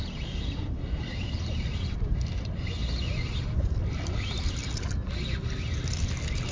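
Wind rumbling on the microphone, with faint high chirps in the background.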